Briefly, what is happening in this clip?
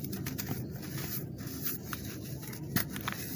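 Dry sand clumps crushed and crumbled by hand in a bucket: a faint sifting hiss of falling grains, broken by scattered crunchy crackles, with a few sharper crunches.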